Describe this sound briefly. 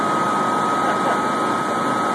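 Helicopter cabin noise in flight: the engine and rotor give a steady, unchanging din, with a constant high whine running through it.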